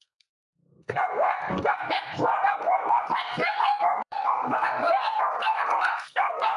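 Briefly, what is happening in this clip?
Several Cavalier King Charles spaniels barking. A few single barks come first.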